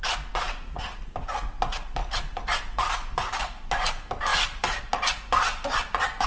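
Palette knife scraping and spreading acrylic paint across a stretched canvas in quick repeated strokes, about two to three a second, with a few brief pauses.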